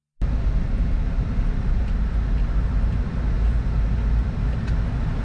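Car on the move: a loud, steady low rumble of road and engine noise, starting suddenly about half a second in.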